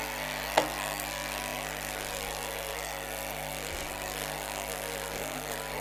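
Steady electrical hum made of many even tones, with one sharp click about half a second in and a faint knock about three and a half seconds in.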